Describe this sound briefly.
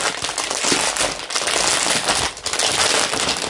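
Clear plastic packaging crinkling steadily as packets of diamond painting drills are handled and turned over.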